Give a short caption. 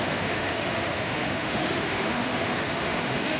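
A corn puff production line running, built around a DG75-II twin-screw food extruder: a steady, even machine noise with no rhythm or change.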